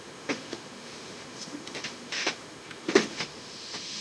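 Scattered soft knocks and rustles of footsteps on a sailboat deck and a braided rope line being handled and dropped onto it, the loudest a little after three seconds in. Near the end a steady hiss comes in.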